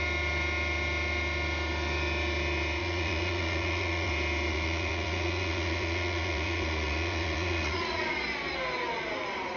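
Weinig Rondamat 980 CNC tool grinder running with a steady electric hum and whine. About seven and a half seconds in, the low hum cuts off and the whine slides down in pitch as the machine's motors spin down.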